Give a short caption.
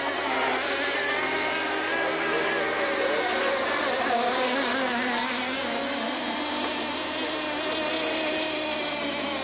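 Several radio-controlled tunnel-hull model racing boats running at speed, their small engines whining together as several overlapping notes that rise and fall as the boats pass and turn.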